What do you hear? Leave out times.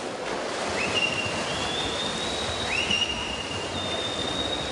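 Swimmers splashing freestyle through the water just after the dive, a steady wash of noise filling the pool hall.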